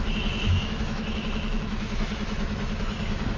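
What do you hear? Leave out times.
Heavily loaded Ashok Leyland truck's diesel engine running steadily.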